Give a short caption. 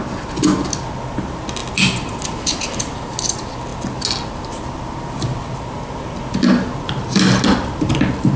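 Scattered small clicks and taps of fingers handling a smartphone's motherboard and cables as it is pressed back into the phone's frame.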